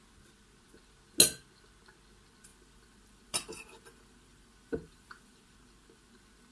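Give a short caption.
Knife and fork clinking and scraping against a glass plate while cutting French toast.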